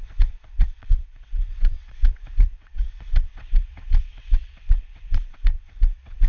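A runner's footfalls on a dirt trail, picked up through the camera carried on the body as heavy low thuds in a steady running rhythm of about two and a half to three steps a second.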